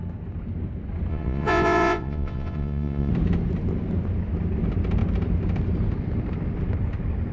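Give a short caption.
Bus engine and road noise rumbling steadily inside the cabin, with four short loud blasts of the bus horn.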